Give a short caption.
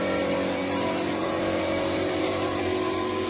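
Air compressor running with a steady hum under the hiss of a gravity-feed spray gun spraying wood polish.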